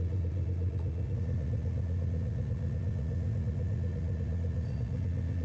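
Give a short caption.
Litchfield LM900 Nissan GT-R's twin-turbo 3.8-litre V6 idling steadily through its quad exhausts.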